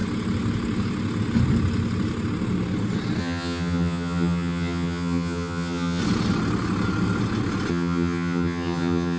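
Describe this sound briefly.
Automated side-loader garbage truck running at the curb while it works its bin arm.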